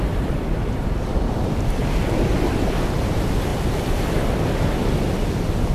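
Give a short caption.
Steady rush of sea water churning in a ship's wake, with wind buffeting the microphone.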